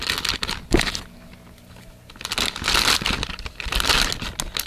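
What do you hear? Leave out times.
Slime being squeezed, stretched and folded in the hand, giving irregular wet crackles and sharp pops as air pockets burst.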